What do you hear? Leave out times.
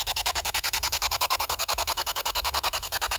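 Steady rough hiss of noise.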